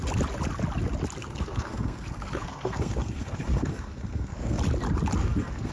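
Wind rumbling and buffeting on the microphone in uneven gusts, over small waves splashing on the lake's choppy surface.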